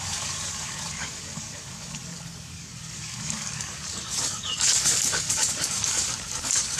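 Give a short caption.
A dog rooting and digging at a burrow in dry grass and loose dirt.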